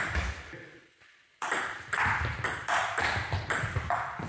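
Table tennis ball clicking off bats and table in a fast rally, about two to three sharp pocks a second. The sound drops out entirely for about half a second a second in, then the rally goes on.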